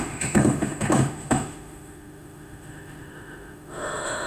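A cat biting and knocking at a plastic pet carrier: about five sharp plastic clicks in the first second and a half, then a faint scrape about four seconds in.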